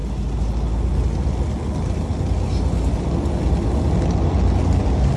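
Strong wind buffeting the microphone in a steady low rumble, over the fishing boat's engine running.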